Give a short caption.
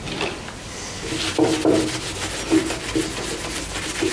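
Steel sword guard being rubbed down by hand with an abrasive on a wooden block.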